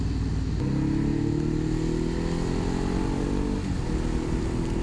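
Motorcycle engine accelerating hard to overtake, heard with wind rush on a helmet microphone. Its note jumps up about half a second in and climbs steadily, then drops at a gear change about three and a half seconds in before pulling on again.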